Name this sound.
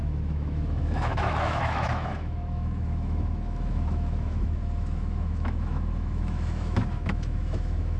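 outboard motor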